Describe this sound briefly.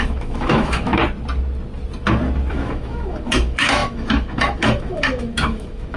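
Hands handling PC power cables and plastic cable ties.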